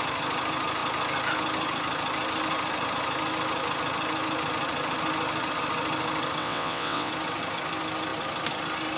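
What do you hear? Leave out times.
Chevrolet diesel engine idling steadily with the bonnet open, with a few faint clicks. It is running on test after repair of its turbocharger, intercooler and radiator fan.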